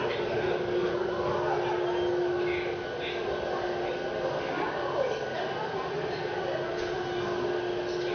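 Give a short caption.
Bottling line machinery running: a steady mechanical hum whose tone swells and fades in stretches, with a continual clatter of bottles on the conveyors.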